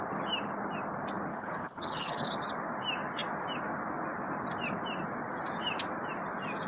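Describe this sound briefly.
Small garden birds, tits, calling: short chirps repeat all through.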